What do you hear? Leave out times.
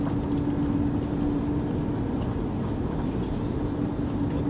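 Steady cabin noise of an Airbus A340-600 on approach: a constant rush of airflow and engine noise with a low hum that fades in and out.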